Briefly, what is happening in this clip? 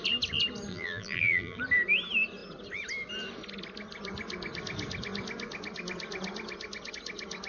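Songbirds chirping and trilling repeatedly.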